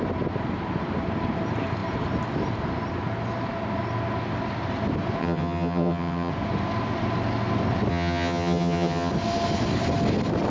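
Union Pacific grain train approaching: the lead diesel locomotive's engine rumbles steadily and grows slightly louder toward the end, with faint steady high tones over it.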